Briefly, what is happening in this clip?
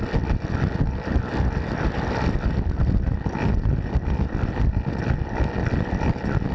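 Steady, loud wind noise on the microphone of a camera mounted on a bicycle riding at speed, a low rushing rumble with no clear break.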